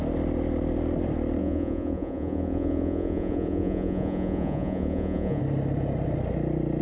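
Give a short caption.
Beta 390 RR-S dual-sport motorcycle's single-cylinder four-stroke engine running steadily under way, its pitch stepping and gliding up and down several times with throttle and gear changes.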